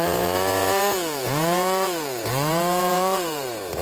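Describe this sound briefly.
Jonsered 630 two-stroke chainsaw revving over and over.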